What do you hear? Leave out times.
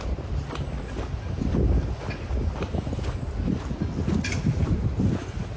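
Footsteps on a paved path at an easy walking pace, faint and evenly spaced, with a few low rumbles in the background.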